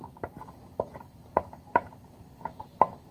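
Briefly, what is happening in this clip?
Wooden spatula tapping and scraping against a ceramic dish as chopped onion is pushed off it into a frying pan.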